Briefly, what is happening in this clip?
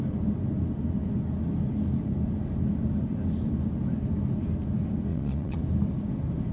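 Steady low rumble inside the cabin of an Airbus A350-900 taxiing, from its idling engines and the rolling airframe.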